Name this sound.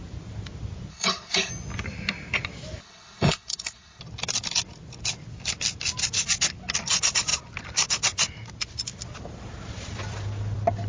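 ratchet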